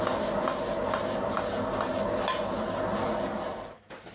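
A metal utensil strikes and scrapes a wok about twice a second as rice is stir-fried over the steady rush of a high gas flame. The strikes stop near two and a half seconds in, and the flame noise ends about a second later, leaving a much quieter stretch.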